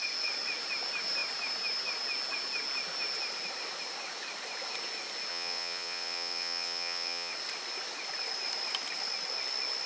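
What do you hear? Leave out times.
Night insects: crickets chirping in a steady, rapidly pulsing trill over a continuous high-pitched insect drone.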